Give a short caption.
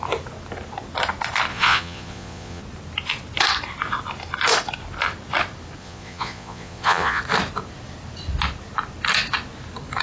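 Small magnetic balls clicking sharply as they snap together one after another, at an uneven pace, with a few short rattling runs of many balls clacking at once.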